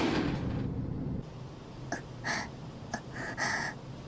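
A girl's breathy gasp at the start, fading over about a second, followed by several short, faint breaths: the flustered, breathless sounds of an anime girl who has been made hypersensitive.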